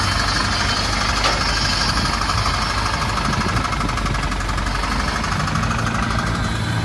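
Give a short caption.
Toyota MR-S's 2ZZ 1.8-litre four-cylinder engine running with a rattling knock, 'kata-kata', the sound of a failed crankshaft bearing.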